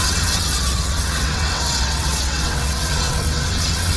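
Fire hoses spraying water onto a burning gas fire: a steady, rushing hiss, with a low rumble underneath.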